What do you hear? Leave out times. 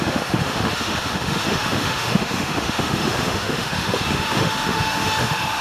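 New Holland combine harvester running steadily while harvesting swathed canola: an even rush of engine and threshing-machinery noise.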